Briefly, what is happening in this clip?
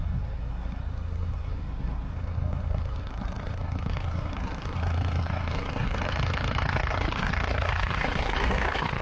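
Helicopter running with a steady low rotor throb.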